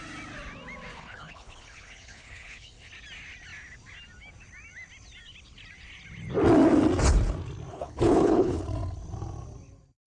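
Jungle ambience with birds chirping, then a tiger roars twice, each roar about a second long. The sound cuts off suddenly near the end.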